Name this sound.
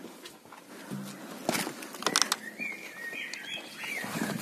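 dog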